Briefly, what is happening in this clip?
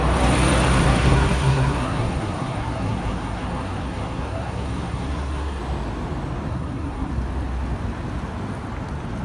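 Road traffic on a city street.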